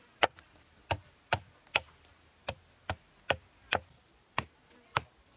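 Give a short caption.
Short wooden stakes being knocked down into the ground one after another.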